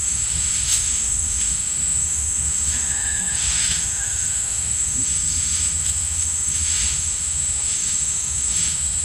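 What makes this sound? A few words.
rooster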